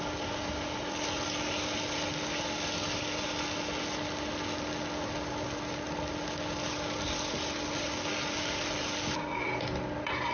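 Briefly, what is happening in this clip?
Spice paste sizzling as it fries in oil in a ceramic frying pan and is stirred with a spatula, over a steady low hum.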